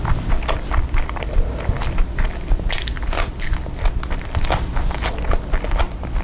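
Close-miked chewing and biting of food, with many short, sharp crunches and clicks coming irregularly.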